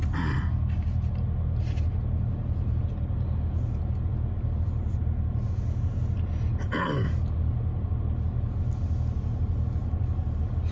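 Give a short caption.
Steady low rumble of a car cabin. Over it come two short breathy sounds from a man's voice, each falling in pitch.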